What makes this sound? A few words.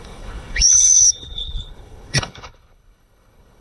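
dog whistle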